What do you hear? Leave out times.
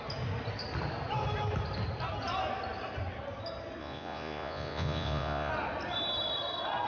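Live sound of an indoor volleyball game in a large gym: players call out and shout, and the ball is struck and hits the floor, all echoing in the hall.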